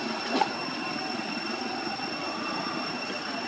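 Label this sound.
ambient drone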